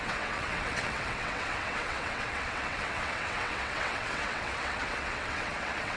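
Steady hiss of rain falling, with wind.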